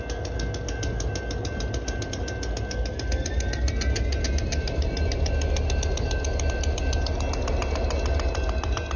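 Union Pacific EMD GP60 diesel locomotive with a 16-cylinder 710 two-stroke engine, running low and rolling slowly past close by, its rumble slowly getting louder. Over it runs a rapid, even clicking about eight times a second and a faint steady whine.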